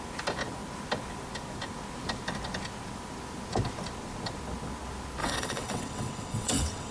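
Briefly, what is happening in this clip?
Magnetic car window sunshade being pressed onto a rear door frame: scattered small clicks and taps as its magnets catch on the metal.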